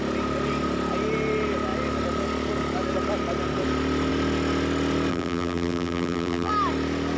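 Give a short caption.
Small ATV engine running steadily at a low, even speed while riding, its pitch drifting up and down a little, with a thin steady whine above it.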